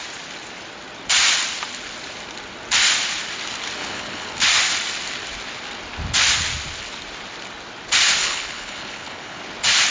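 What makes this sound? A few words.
threshing stick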